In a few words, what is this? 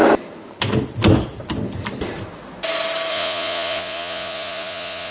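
grinder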